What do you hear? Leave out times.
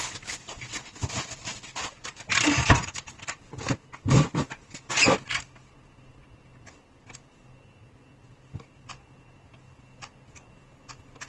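Handling noises at a cabinet.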